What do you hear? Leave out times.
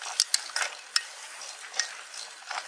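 Mountain bike tyres rolling fast over a dry dirt and gravel trail, a steady crackling hiss, with sharp clicks and rattles from the bike and loose grit.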